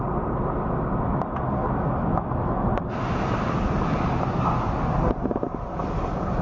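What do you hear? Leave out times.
2003 Kawasaki ZX-6R's 636 cc inline-four engine idling steadily.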